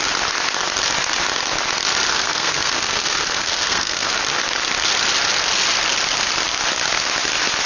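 A long string of firecrackers going off in a rapid, continuous run of cracks, with one slightly louder bang near the end.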